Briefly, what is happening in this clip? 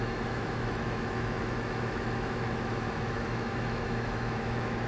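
Steady hum of machinery and ventilation on a machine-shop floor, with several fixed tones held throughout.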